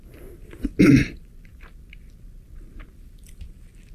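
A man clears his throat once, briefly, about a second in. Faint mouth clicks and breaths come before and after it.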